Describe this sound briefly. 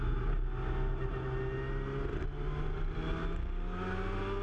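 Formula Mazda race car's rotary engine, recorded onboard at speed. Its pitch climbs under acceleration, drops at each upshift and falls away when braking for corners.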